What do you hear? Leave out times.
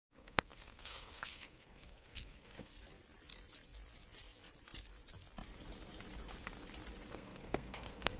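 Leaves rustling and crinkling with scattered light ticks and crackles as caterpillars are pulled out of rolled banana leaves by hand, over a faint steady hum.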